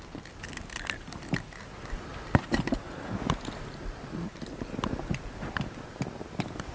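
Scattered light clicks, taps and scrapes of a fishing pole and gear handled at the edge of an ice hole, with a few sharper knocks about two and a half seconds in.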